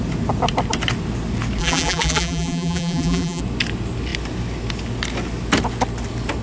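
Hens pecking and scratching through dry leaf litter right by the microphone: irregular sharp clicks and taps, loudest in a quick cluster about two seconds in.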